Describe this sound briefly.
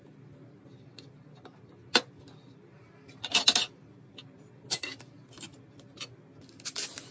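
Close handling sounds of a motherboard and its metal heatsink covers: scattered clicks, taps and short rustles.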